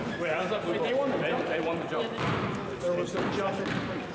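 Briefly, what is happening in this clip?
Gym ambience: many people talking at once, with basketballs bouncing irregularly on a hardwood court.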